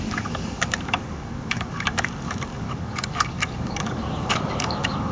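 Light, irregular clicks and taps from a small plastic toy garbage cart being handled and set down by hand behind a 1:34 scale model garbage truck, over a steady low background noise.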